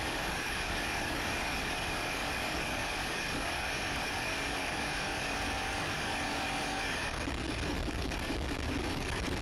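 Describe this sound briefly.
Loud, steady wind noise on the onboard camera microphone of a Class 1 off-road race car driving fast across the desert, all but drowning out the engine.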